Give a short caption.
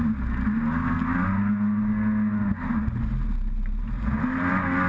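Kawasaki SXR800 stand-up jet ski's two-stroke twin engine running hard, its pitch rising and falling again and again with the throttle through turns, over the rush of water and spray against the hull.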